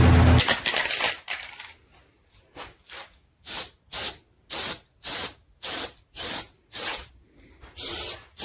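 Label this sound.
spray can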